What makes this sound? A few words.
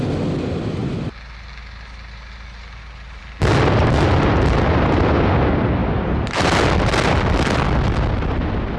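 demolition explosion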